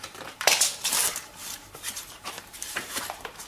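Irregular rustling, scraping and clicking of packing foam, plastic wrap and tyre as a zip-tied front wheel is pulled free from a boxed bicycle's frame.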